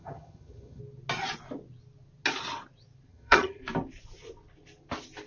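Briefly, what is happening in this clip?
Kitchen handling noises.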